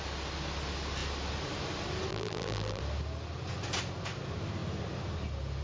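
Cabin sound of a New Flyer XD60 articulated diesel bus under way: a steady low engine and road rumble, with a thin whine rising in pitch about midway and a couple of sharp clicks just after it.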